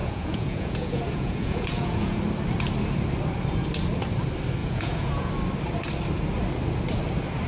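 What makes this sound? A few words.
shuttlecock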